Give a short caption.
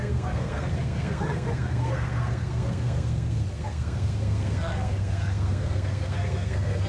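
Lifted pickup truck's engine running under load as it drives through a deep mud pit.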